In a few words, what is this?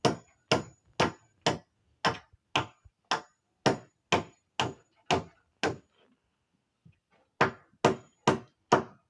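hammer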